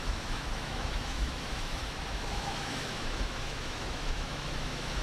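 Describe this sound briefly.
Waves breaking and surf churning in a rough inlet, with wind buffeting the microphone.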